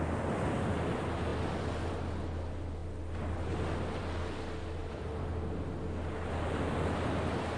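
Ocean surf: waves breaking and washing up the shore, the noise swelling and easing twice, over a steady low rumble.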